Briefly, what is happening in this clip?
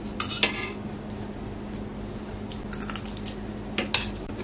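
Metal fork and spoon clinking and scraping against a ceramic plate, in scattered sharp clicks, over a steady low hum.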